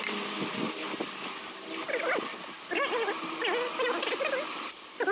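An animal calling in a run of short, pitched cries that bend up and down, starting about two seconds in, over a steady low hum in the first second.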